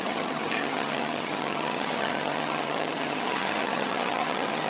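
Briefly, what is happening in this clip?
Tractor engines idling with a steady, even drone and no revving.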